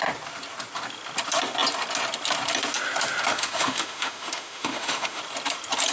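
Insulated hookup wires rustling and clicking against each other and the plastic slotted wire duct as they are pushed into place by hand, a quick irregular patter of small clicks, with one sharp click about a third of half a second in.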